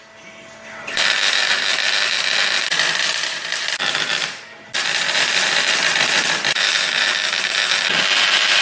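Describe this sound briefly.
MIG welder crackling as beads are run along the seams of a sheet-steel box. It comes in two runs.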